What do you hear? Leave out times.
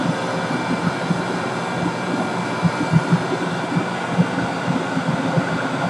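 Vacuum cleaner running steadily, heard at a distance from the microphone, with small knocks now and then.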